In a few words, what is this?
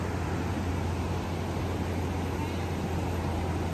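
runoff water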